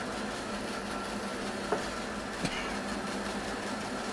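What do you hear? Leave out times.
Bandsaw running steadily.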